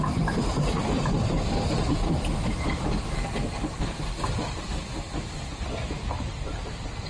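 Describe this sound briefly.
Steam-hauled train passing close by: wheels clattering over the rail joints, steam hissing, and the rumble of the coaches and the saddle tank locomotive.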